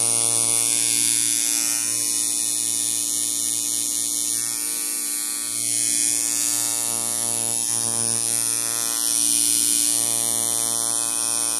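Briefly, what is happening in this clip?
Handmade coil tattoo machines buzzing steadily as they run.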